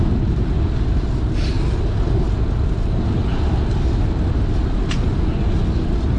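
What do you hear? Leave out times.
Steady low rumble of wind buffeting the microphone and tyre noise from a fixed-gear bicycle rolling on asphalt.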